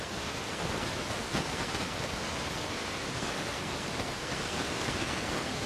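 Steady, even hiss of background noise, with no other clear sound standing out.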